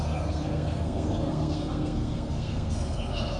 CILAOS centre - 20181101 0827-CILAOS ambiance sonore du au tourisme
Le problème c'est que c'est intermittent durant 5 à 7h de temps tout de même, plutôt que regroupé durant une tranche horaire limitée: attendre que ça passe signifie renoncer à la matinée entière et le calme durable ne revient jamais vraiment avant qu'il fasse couvert.
Cette ambiance sonore provoque un cumul de dégâts sur la nature et la société:
1: ça empêche les oiseaux endémiques de communiquer et défendre convenablement leur territoire en forêt face à une concurrence, en particulier avec le merle-maurice mieux adapté qu'eux au bruit: cet avantage ainsi donné au merle-maurice aide encore un peu plus les plantes envahissantes qui mettent en danger la forêt primaire.
2: ça induit un tourisme agressif et saccageur qui se ressent au sentier botanique. En présence d'un tel vacarme personne n'a idée de calmer des enfants qui crient ou d'écouter les oiseaux: le matin les familles avec enfants font beaucoup plus de dégâts car la nature n'est qu'un défouloir et rien d'autre.
1 November 2018, ~08:00